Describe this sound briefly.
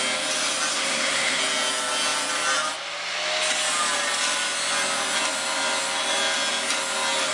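Handheld electric grinder with a grinding wheel, dressing down fresh weld beads on a steel car-body panel: a steady motor whine under the hiss of the wheel biting the metal.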